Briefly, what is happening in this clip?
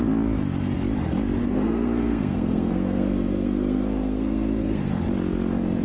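Yamaha YZ250FX dirt bike's single-cylinder four-stroke engine running under way, revving up and down over and over as the rider works the throttle and gears.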